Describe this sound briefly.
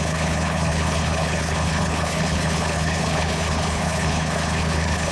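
Kubota BX25 compact tractor's three-cylinder diesel engine running steadily, with no change in pitch.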